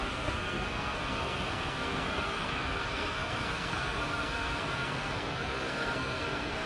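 Metro train in the station, a steady rumble with faint steady tones over it, holding an even level throughout.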